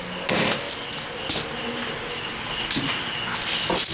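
A few sharp knocks of a knife on a cutting board as the roast suckling pig is carved: one about half a second in, another a second later, and a close pair near the end. Behind them there is a faint steady high chirring.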